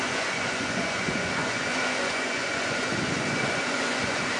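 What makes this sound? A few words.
machine hum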